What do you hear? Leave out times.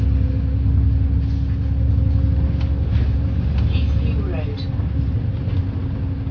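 Double-decker bus running, heard from inside on the upper deck: a heavy low rumble with a drivetrain whine that rises in pitch as the bus pulls away and falls as it slows, several times over, and scattered short rattles.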